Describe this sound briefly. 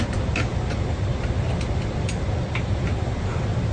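Scattered light clicks and taps of metal parts being handled on a Herman Miller Eames chair's tilt mechanism.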